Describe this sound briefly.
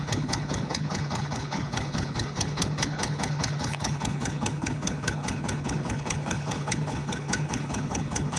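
Fishing boat's engine running steadily with a fast, even beat.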